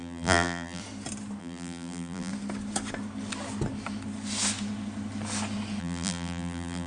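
Metal clanks and scrapes from the steel halves of a torque converter being handled on a workbench. There is one loud clank about half a second in, then a few lighter clinks and short scraping sounds.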